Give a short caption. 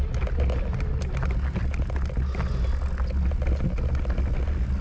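Wind rumbling on the camera microphone, with a continual clatter and rattle from a mountain bike riding down a rough, rocky trail.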